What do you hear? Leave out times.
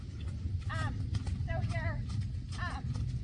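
Indistinct talking over a steady low rumble, with faint hoofbeats of a horse walking on a sand arena.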